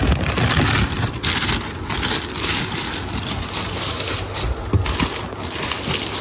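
Plastic courier mailer bag crinkling and tearing as it is pulled open off a cardboard box, with one sharp knock about four and a half seconds in.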